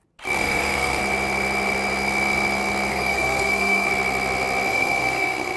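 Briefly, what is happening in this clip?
DeWalt DCH274 18-volt brushless SDS rotary hammer drilling into concrete. After a small click.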